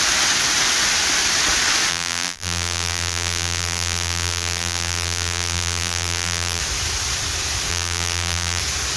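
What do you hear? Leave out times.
Waterfall: a steady, loud rush of falling water, broken by three brief dropouts.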